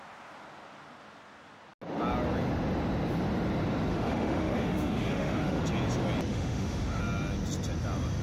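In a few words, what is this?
subway train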